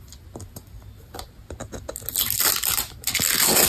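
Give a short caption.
Holographic transfer foil sheets crinkling and crackling as they are pressed onto a plastic ornament and peeled off.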